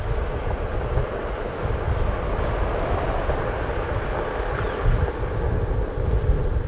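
Wind buffeting the microphone while riding along a concrete path, a heavy, uneven low rumble, with a pickup truck driving past close by about halfway through.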